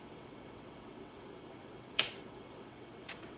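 A single sharp snip of scissors cutting through an artificial greenery stem a little past halfway, followed by a much fainter click about a second later, over quiet room tone.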